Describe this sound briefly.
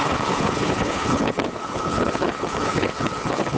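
Motorboat running at speed: a steady engine drone with a constant high whine over rushing water and spray, with wind buffeting the microphone.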